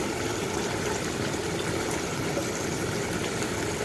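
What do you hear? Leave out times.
Meat gently frying in oil in a pot over a lit gas burner: a steady low sizzle with a few faint pops.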